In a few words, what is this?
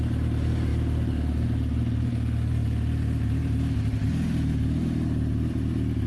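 motorcycle engine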